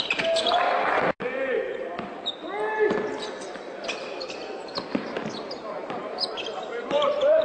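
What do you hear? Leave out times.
Basketball game sound in a sports hall: a ball dribbling on the hardwood court in short sharp bounces, with voices over it.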